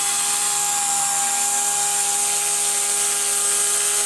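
Blade 130X electric RC helicopter in flight: its brushless motor and spinning rotors give a steady high whine, with a slight dip in pitch about a second in.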